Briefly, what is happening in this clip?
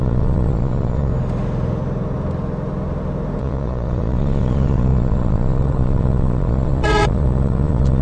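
A motor vehicle's engine running steadily while on the road.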